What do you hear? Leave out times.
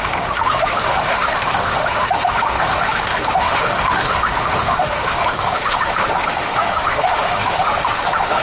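Small stream trickling and babbling steadily, an even flow of water with constant small splashes.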